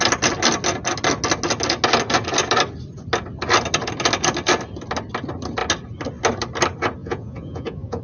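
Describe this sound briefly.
Hand ratchet wrench clicking in quick runs as it turns a long socket on the subframe brace bolts.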